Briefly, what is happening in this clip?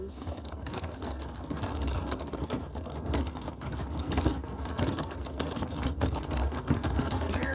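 Wheels rolling over a gravel road, a steady low rumble under a dense patter of small stones crackling and popping.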